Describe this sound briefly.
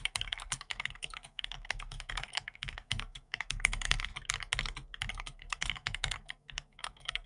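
Fast, continuous typing on a TES68 budget mechanical keyboard kit.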